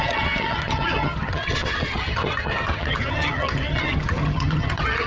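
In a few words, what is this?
softball bat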